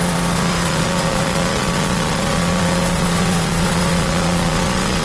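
Steady electrical hum of a microphone sound system, several steady tones over a faint hiss.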